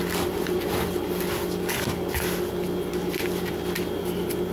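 A hand mixing a dry flour mix in a plastic bowl: soft rustling and scraping, with a few light taps in the middle. A steady low hum runs underneath.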